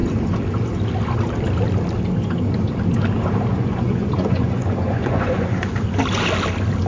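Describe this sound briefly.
Water trickling and lapping along the hull of a wooden Welsford Pathfinder sailboat moving slowly through the water in a light breeze, at about 2 knots.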